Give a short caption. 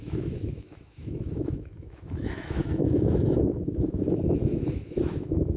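Wind buffeting a phone's microphone in uneven gusts, a low rumbling noise that rises and falls.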